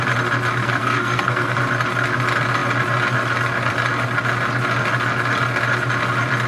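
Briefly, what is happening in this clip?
Metal lathe running steadily with a rifle barrel spinning in it.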